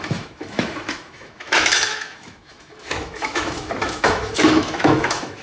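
Plastic corner lamp and headlight assembly being worked loose by hand from the front of a pickup truck: a run of sharp clunks and rattles, the loudest about two seconds in and a cluster of knocks around four to five seconds.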